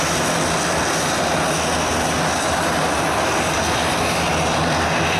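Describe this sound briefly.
Dornier 328 twin turboprop engines running at taxi power.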